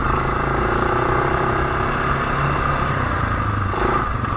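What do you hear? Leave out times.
ATV engine running steadily as the quad rolls along a dirt trail: a low drone whose pitch rises and falls a little with the throttle.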